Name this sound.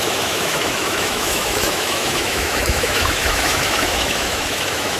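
stream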